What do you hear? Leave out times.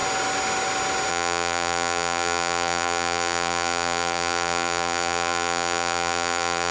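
16mm film projector running: a steady mechanical whir with a few fixed whining tones.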